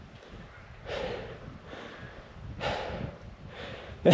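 A man breathing hard, out of breath from a steep rock scramble: a few soft breaths, then a loud, sharp breath near the end.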